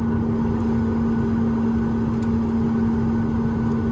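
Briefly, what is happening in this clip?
Boeing 737 MAX 8's CFM LEAP-1B jet engines running steadily, heard inside the passenger cabin as a constant drone with a held humming tone.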